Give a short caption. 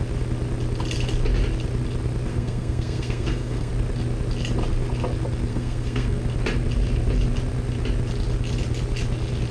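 Soaped kangaroo-leather strands rustling and creaking with scattered small ticks as they are plaited by hand into a stock whip's overlay, over a steady low hum.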